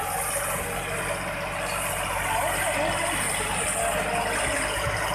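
Massey Ferguson 9500 tractor's diesel engine running steadily under load while pulling a disc harrow through the soil, a constant drone.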